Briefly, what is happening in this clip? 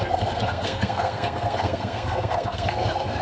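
Fishing boat's engine running steadily at an even drone, with a few faint knocks on top.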